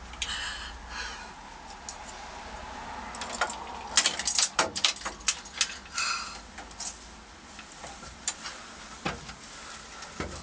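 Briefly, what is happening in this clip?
Steady low rumble of street traffic outside a phone booth.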